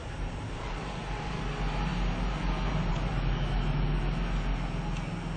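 A low, steady rumble that swells over a few seconds and then eases, followed near the end by a few sharp computer keyboard key clicks.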